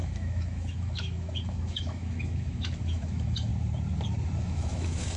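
Chickens pecking grain from a metal basin: scattered sharp pecking clicks several times a second, with soft clucking.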